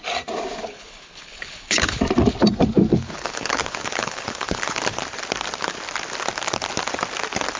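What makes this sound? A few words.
saw, rain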